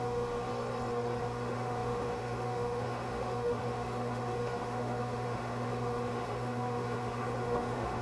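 Smeg 5-quart, 600-watt tilt-head stand mixer running at a steady speed, its motor giving an even hum as the beater turns through cookie dough.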